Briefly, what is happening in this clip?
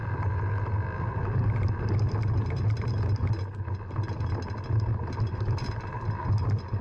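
Mountain bike ridden over a rough dirt trail, heard from a bike-mounted camera.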